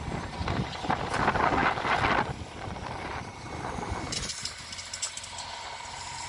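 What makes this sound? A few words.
truck engine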